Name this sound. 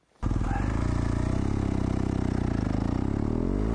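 motorcycle engine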